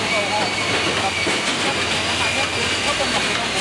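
Loud, steady rushing construction-site noise, with a man's voice faint beneath it.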